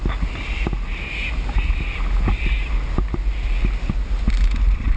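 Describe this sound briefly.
Wind buffeting the camera microphone as a steady low rumble, with scattered scrapes and knocks of the climber's hands and clothing against the rock.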